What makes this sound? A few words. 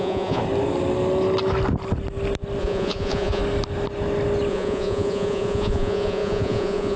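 boat engine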